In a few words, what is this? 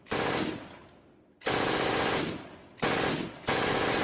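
machine gun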